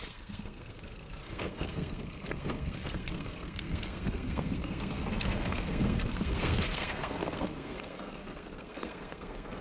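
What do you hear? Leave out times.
Mountain bike descending a rough dirt singletrack: tyre noise on the trail, with sharp clicks and knocks from the bike rattling over bumps, and wind buffeting the helmet-camera microphone.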